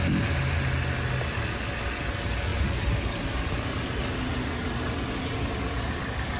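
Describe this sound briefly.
Toyota Corolla's Dual VVT-i four-cylinder engine idling steadily.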